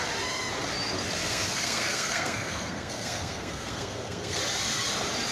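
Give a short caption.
Freight train of flatcars loaded with steel coils rolling past close by: a steady loud rumble of steel wheels on the rails, with brief faint wheel squeals now and then.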